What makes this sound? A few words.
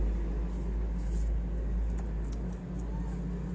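machine hum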